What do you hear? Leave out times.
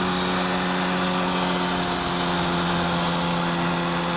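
Vehicle engine droning at a steady freeway cruise over road and wind noise.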